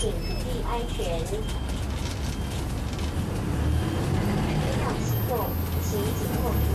Setion Xinglong Road, Taipei, Taiwan. - Bus
On the bus, 29.09.2020 13:21 Taipei/Taiwan.
Zoom iQ7, iPhone XR
29 September 2020, ~13:00